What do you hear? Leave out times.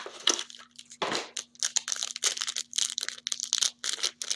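Plastic-foil wrapper of a 2016 Topps Strata card pack crinkling and tearing open by hand.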